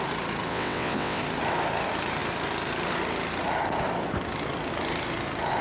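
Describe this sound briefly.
A small engine running steadily, with a steady hiss over it.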